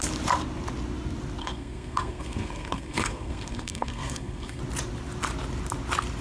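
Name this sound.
slime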